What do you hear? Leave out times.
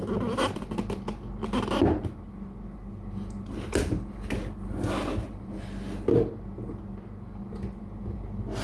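A hard plastic case and speaker being handled: scattered plastic clicks, taps and knocks with some rubbing.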